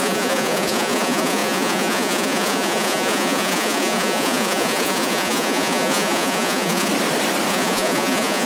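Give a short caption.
Steady rain falling, a constant even hiss with an occasional sharp tap of a single drop.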